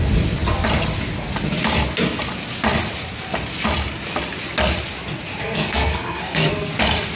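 Sharp, short knocks about once a second, coming a little closer together near the end: strikes landing during Wing Chun training.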